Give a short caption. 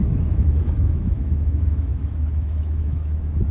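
Steady low drone of a lake passenger ship's engine as the ship comes alongside a landing pier.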